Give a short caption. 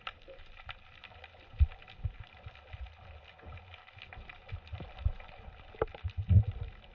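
Underwater sound picked up by an action camera in its housing: irregular muffled thumps and scattered sharp clicks from water movement and handling, over a faint steady hum.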